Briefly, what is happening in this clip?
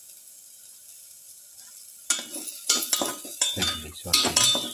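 Spatula scraping and clicking against a steel pan as garlic cloves and sliced onions are stirred while frying in oil, over a light sizzle.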